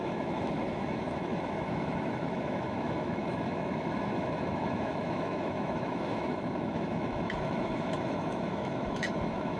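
Small portable gas canister stove burning with a steady rushing sound, with two light clicks about a second and a half apart near the end.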